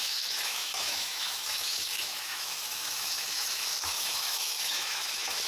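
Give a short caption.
A spatula stirring and scraping chicken curry in a metal karahi, with a steady sizzle from the thick sauce cooking over the gas flame. The stirring comes as many short irregular scrapes over the sizzle.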